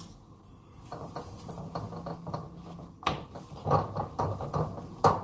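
Steel spoon scraping and clicking against an iron tawa as a paratha is pressed and roasted on it, with a few sharper knocks in the second half.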